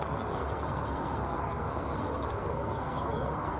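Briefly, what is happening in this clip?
Skylark singing in flight: a continuous stream of rapid, high chirps and trills, over a steady rushing background noise.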